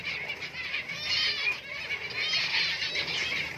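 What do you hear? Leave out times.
Many caged finches chirping at once: a continuous chorus of short, high-pitched, overlapping notes.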